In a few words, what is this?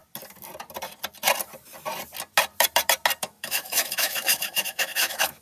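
scraper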